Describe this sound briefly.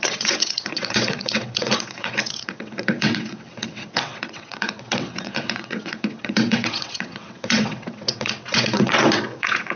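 Irregular plastic clicks, taps and knocks as the parts and plastic case of a 12 V portable tyre inflator are handled and fitted back together.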